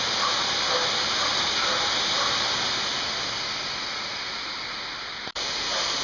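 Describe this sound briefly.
Kayak ergometer running under hard paddling: a steady rushing hiss from the spinning flywheel with a faint rhythmic pulse of the strokes.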